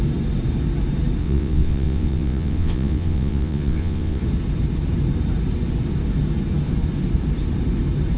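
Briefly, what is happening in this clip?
Steady low rumble inside an Airbus A320-200's cabin as it taxis, from the engines at low power and the wheels rolling, with a faint high whine held throughout.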